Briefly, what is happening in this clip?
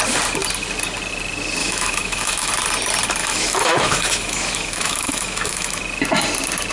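Leather being hand-stitched: scattered small clicks and taps of the needles and the rub of thread drawn through the stitch holes.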